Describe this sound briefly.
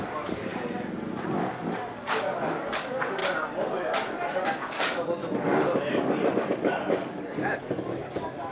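Spectators shouting and calling out over a trials motorcycle's engine, which revs in short sharp bursts as the rider works up a rock section.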